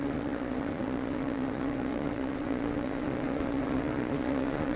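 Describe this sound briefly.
Parkzone Radian electric glider's brushless motor and propeller running at steady throttle: a steady hum with a faint high whine over the rush of air past the onboard camera.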